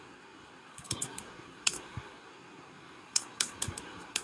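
Computer keyboard keys clicking: a dozen or so faint, irregular keystrokes as a line of code is typed, more of them towards the end.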